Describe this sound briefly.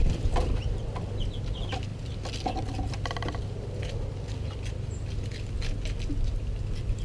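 Birds feeding at close range on loose seed on a wooden table: scattered light taps and clicks of bills pecking and feet hopping.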